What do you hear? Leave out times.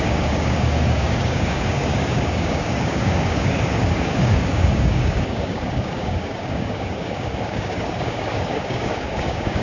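River rapids rushing over rocks, a steady roar of white water with a low rumble underneath.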